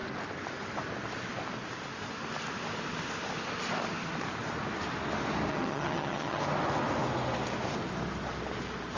Kintai, Lithuania, a walk to art residence
Going through the forest and stadium from the beach to Kintai art residence